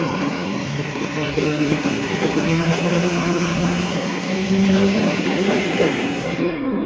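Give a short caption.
Electric multiple unit pulling away from the platform below, its traction motors whining in steps that rise in pitch as it gathers speed, over the steady running noise of wheels on rail. The sound grows louder as the cars pass underneath.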